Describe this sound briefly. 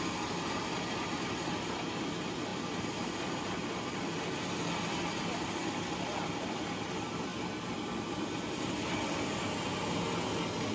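Large sawmill band saw cutting lengthwise through a trembesi (rain tree) hardwood log.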